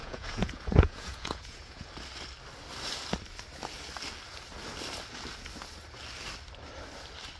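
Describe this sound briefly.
Footsteps crunching and rustling through dry leaf litter and undergrowth at a walking pace. There are a few sharper snaps or knocks along the way.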